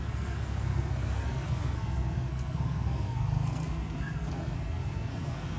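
Steady low rumble of road traffic going by, with no distinct events standing out.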